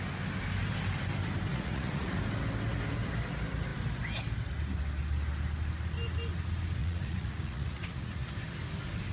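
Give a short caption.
Street traffic: vehicle engines running and passing close by.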